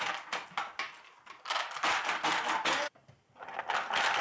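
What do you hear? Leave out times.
Hungry Hungry Hippos game: plastic hippo heads snapping forward as their levers are pressed over and over, clacking and rattling marbles across the plastic board.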